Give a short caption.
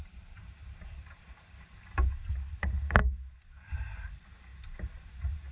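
Low rumbling noise on the microphone.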